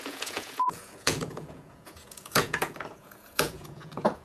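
Kitchen knife knocking against coconut shell and a wooden cutting board while the meat is pried out: about four sharp knocks roughly a second apart, with lighter ticks between. A short beep sounds about half a second in.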